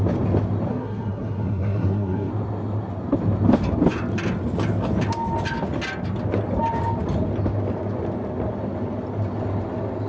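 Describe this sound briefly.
Narrow-gauge locomotive running light along the track: a steady low drone from the loco throughout.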